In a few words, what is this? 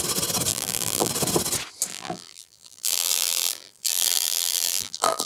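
wire brush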